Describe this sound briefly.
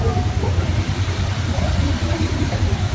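Metal spatula scraping and clinking against a wok while prawns are stir-fried.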